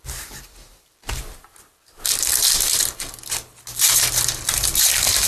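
Foil trading-card pack torn open by hand, the wrapper tearing and crinkling from about two seconds in, loudest about four seconds in.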